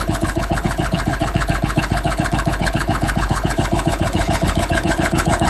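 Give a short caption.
Petter 5 hp crude oil stationary engine running steadily, with an even, regular beat from its firing strokes.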